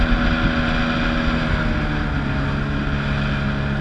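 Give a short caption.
15 hp outboard motor pushing a small boat at a steady cruise, with water and wind hiss.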